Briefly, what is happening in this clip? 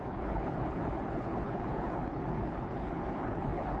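Steady cabin noise of an airliner in flight.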